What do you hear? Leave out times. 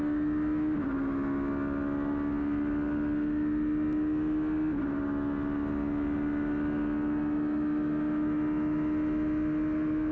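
Judd V8 of a Ligier JS P2 LMP2 prototype at full throttle, heard from the cockpit.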